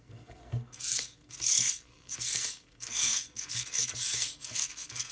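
The RC crawler's steering servo whirs in about six short bursts as the front wheels are steered back and forth from the transmitter. The servo horn is not tightened on its shaft.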